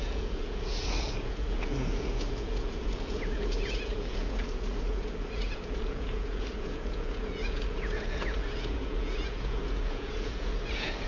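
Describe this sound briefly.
Wind rushing over the camera microphone and the rumble of a bicycle rolling along a paved path, loud and steady, with scattered short clicks and rattles.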